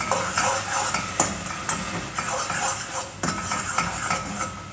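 A utensil stirring food frying in a pot, scraping and knocking irregularly against the pan over a steady sizzle.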